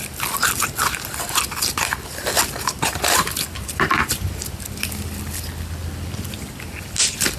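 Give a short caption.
Glossy purple slime being squeezed out of its plastic tub and stretched and folded by hand, giving irregular sticky pops and clicks.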